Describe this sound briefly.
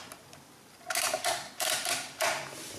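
Original-Odhner model 24 pinwheel calculator being worked by hand, giving sharp metallic clicks.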